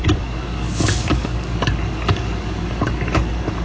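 A tiny crystal microphone inside an ear canal, picking up a steady low rumble with irregular sharp clicks and scratchy rustles of handling against skin; a louder scratchy rustle comes about a second in and another near the end.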